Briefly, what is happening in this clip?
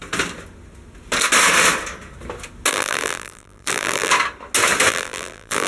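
Sledgehammer repeatedly smashing an Apple G3 computer tower's metal case and circuit boards.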